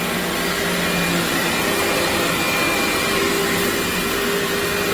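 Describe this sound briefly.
Upright vacuum cleaner running steadily as it is pushed over carpet: a constant motor hum with a faint high whine.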